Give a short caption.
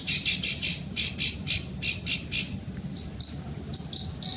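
Long-tailed shrike singing in high, sharp notes. It opens with a fast run.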